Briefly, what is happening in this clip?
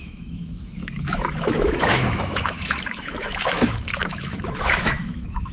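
Kayak paddle strokes splashing in the river water, with a few sharp knocks of the paddle against the kayak before the splashing builds.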